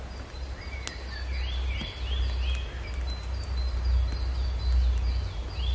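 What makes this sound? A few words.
songbird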